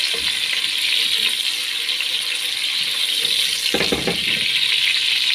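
Sliced onions sizzling steadily in hot oil in a non-stick pot as they are stirred with a silicone spatula, with a short louder noise about three and a half seconds in.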